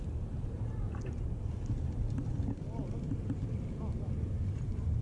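Wind rumbling steadily on the camera microphone, with faint voices of people in the background.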